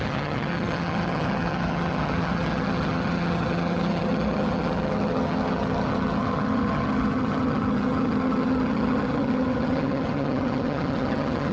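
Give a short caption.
Onboard sound of a Formula Vee's 1200cc Volkswagen air-cooled flat-four running hard under a thick haze of wind and road noise.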